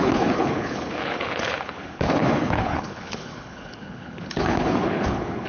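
Aerial firework shells bursting one after another, about every two and a half seconds: each sharp bang is followed by a second, smaller report and a fading, crackling rumble.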